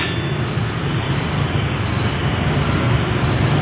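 Steady street traffic noise, a continuous low engine rumble from passing motorbikes and vehicles. A brief crackle right at the start.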